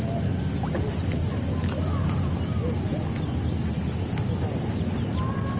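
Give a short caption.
Small birds chirping in quick runs of short high notes, with a few faint whistles, over a steady low rumble.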